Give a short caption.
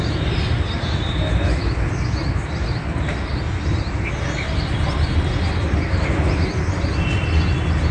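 Birds chirping on and off over a steady low background rumble.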